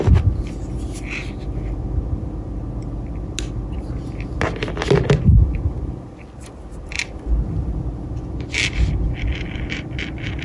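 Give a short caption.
Hands handling monofilament fishing line and a metal barrel swivel while tying a knot: scattered soft scrapes and small clicks.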